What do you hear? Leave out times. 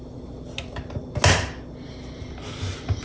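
Plastic clicks and knocks from a hand-handled single-serve coffee maker: the lid is lifted and the machine turned and set down on the counter. The knocks come as separate hits.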